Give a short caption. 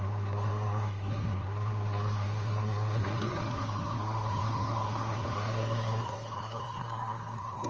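JCB 3DX backhoe loader's diesel engine working under load, its revs surging up and dropping back several times as the front loader bucket pushes and lifts soil, with a few sharp clanks.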